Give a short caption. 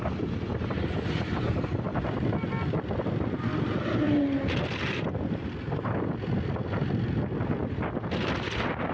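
Wind buffeting the microphone of a moving motorbike in steady gusts, with the bike's engine and tyre noise running underneath.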